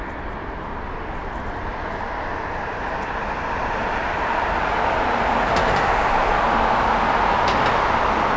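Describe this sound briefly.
Aircraft engines: a steady rushing noise that grows louder over the whole stretch.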